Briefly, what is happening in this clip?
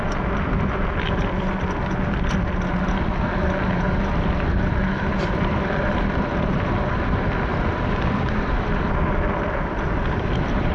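Steady rumble of a moving vehicle, with wind buffeting the microphone and a faint steady hum.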